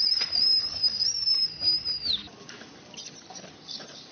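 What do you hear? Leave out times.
Baby macaque squealing.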